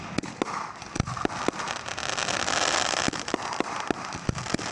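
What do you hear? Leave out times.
A fireworks cake firing shot after shot: a rapid, uneven series of sharp launch thumps and bangs.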